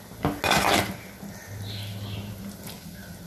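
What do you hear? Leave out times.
Metal spoon clinking and scraping against a plate and a clay cooking pot in four short bursts of clatter, as marinated tuna pieces are put into the curry.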